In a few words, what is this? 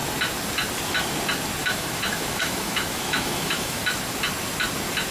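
ticking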